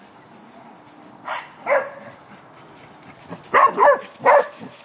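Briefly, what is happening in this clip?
Corgi barking: about fourteen short, sharp barks, some single and some in quick runs of two or three.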